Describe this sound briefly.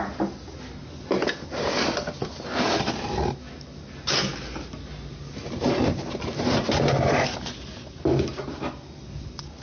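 Irregular rustles and knocks from handling of the recording tablet as it is moved over paper and its screen is touched.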